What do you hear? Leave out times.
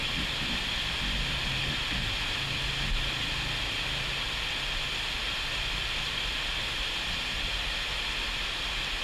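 Rain falling steadily over corrugated metal roofs: an even hiss with no let-up.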